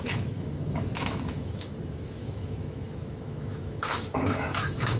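Light clicks and taps from handling a plastic funnel and spoon over a paper rocket tube while loading black powder fuel, with a quick run of small taps near the end.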